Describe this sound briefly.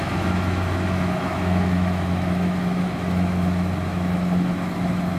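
Kubota DC-70 Plus rice combine harvester running steadily while cutting rice: a loud, even engine drone with a deep low hum and the clatter of the machinery over it.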